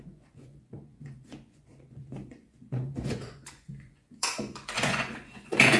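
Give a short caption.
Irregular knocks, taps and clatter of a plastic blender jug, its lid and metal kitchen utensils being handled.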